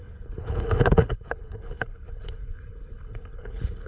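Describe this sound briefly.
Shallow seawater splashing and sloshing.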